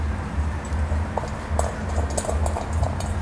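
Light metallic clicks and ticks as small bolts are set into a Sea-Doo 4-TEC primary oil pump cover plate and started by hand, with one sharper click near the end, over a low hum.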